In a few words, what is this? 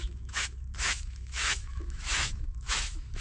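footsteps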